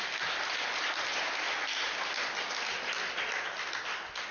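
A crowd applauding, a dense clatter of many hands clapping that fades out near the end.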